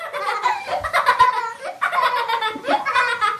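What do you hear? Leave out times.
Young girls laughing hard, a steady run of short rapid bursts of laughter.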